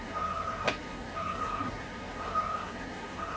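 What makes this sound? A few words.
backup alarm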